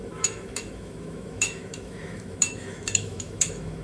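A steel spoon clinking against a small glass bowl as it cuts into a soft gulab jamun: about half a dozen light, sharp clinks at uneven intervals.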